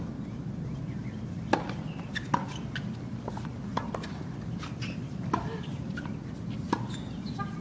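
Tennis rally: a tennis ball is struck by racquets and bounces on the court, giving a string of sharp pops about a second apart, over a steady low rumble.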